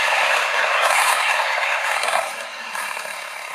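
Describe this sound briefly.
Electric hand mixer running steadily, its beaters churning through crumbly farmers cheese in a ceramic bowl.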